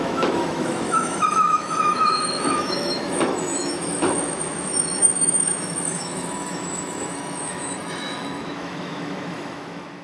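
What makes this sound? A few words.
electric train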